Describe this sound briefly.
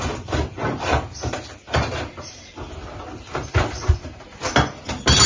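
A metal hook scraping and knocking inside a tandir oven as long flatbreads are pulled off its walls, an irregular run of clicks, scrapes and knocks.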